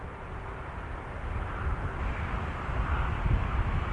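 Boeing 747's four jet engines rumbling on the runway, growing steadily louder as the aircraft approaches.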